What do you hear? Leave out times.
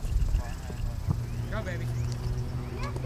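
Voices of players and spectators calling out across an outdoor soccer field, heard at a distance, over a low steady rumble.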